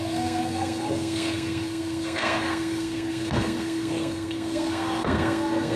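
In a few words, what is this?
mallet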